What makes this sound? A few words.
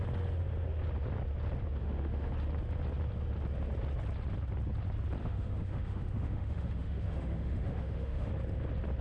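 UTV engine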